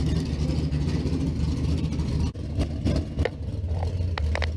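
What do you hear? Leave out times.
1966 Chevrolet Chevelle drag car's engine.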